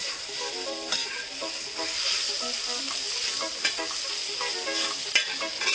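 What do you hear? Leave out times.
A steel spatula stirring and scraping shredded chicken and masala around a wide metal pan while it sizzles in oil. The spatula clicks against the pan again and again.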